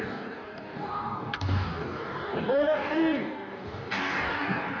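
Basketball thuds and knocks on a sports-hall floor and backboard during a free throw, with voices calling out in the hall. A sharp knock comes about one and a half seconds in.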